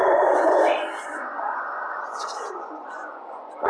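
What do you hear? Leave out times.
A dog barking in four loud bursts, with echo trailing after each in a kennel run.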